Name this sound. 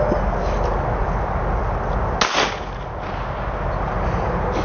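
pistol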